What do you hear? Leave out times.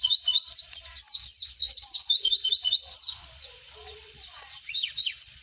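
White-eye (pleci) singing.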